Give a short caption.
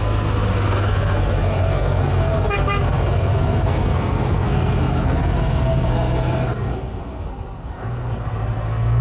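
Heavy truck diesel engines running as tractor units drive past.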